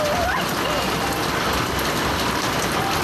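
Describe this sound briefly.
Steady rain falling on a wet concrete street and puddles, an even hiss.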